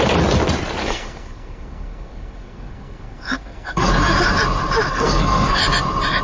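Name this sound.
crash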